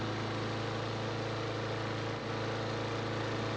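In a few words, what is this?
lawn mower engine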